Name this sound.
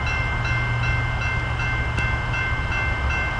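train horn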